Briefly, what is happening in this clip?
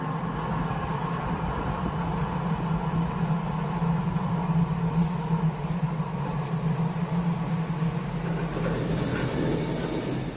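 Electric centrifugal oil spinner running steadily with its basket spinning, throwing the oil out of freshly vacuum-fried jackfruit chips.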